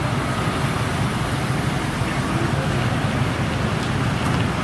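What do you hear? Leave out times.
Steady street traffic noise.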